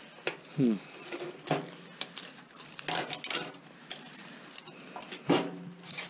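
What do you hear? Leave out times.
Irregular metallic clinks, knocks and scrapes of hand tools prying and cutting at a small fan motor's steel core and copper windings.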